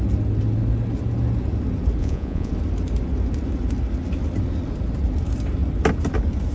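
Low, steady rumble of a car's engine and tyres heard from inside the cabin while driving slowly on a wet road. A short burst of clicks comes about six seconds in.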